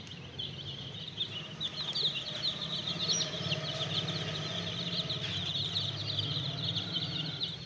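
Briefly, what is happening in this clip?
A flock of chicken chicks peeping continuously, many short high peeps overlapping.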